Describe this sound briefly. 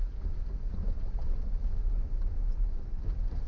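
Steady low road and engine rumble from inside a moving car's cabin, with short car-horn toots.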